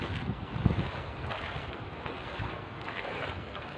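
Wind buffeting the microphone over open water, with water lapping and sloshing in a steady rush.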